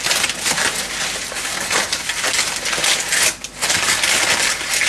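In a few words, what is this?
aluminium foil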